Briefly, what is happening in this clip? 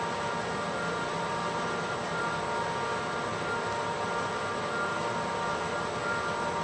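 Steady machinery noise.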